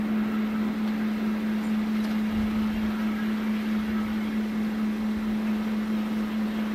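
A steady low-pitched hum, one unchanging tone, over a faint hiss.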